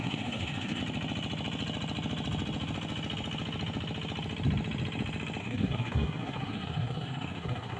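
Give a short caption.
Single-cylinder diesel engine of a two-wheel hand tractor running steadily under load as it works a flooded, muddy rice paddy, growing gradually quieter as it moves away.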